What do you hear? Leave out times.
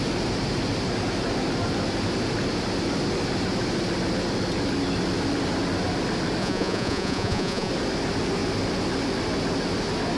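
Steady rushing noise of a running cucumber-jar processing line, with conveyors carrying glass jars through a tunnel pasteurizer.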